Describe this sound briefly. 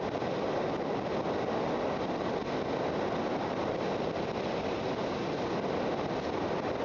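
Steady wind rush and running noise of a Suzuki GSX650F motorcycle riding at an even speed, its inline-four engine running under the wind on the microphone.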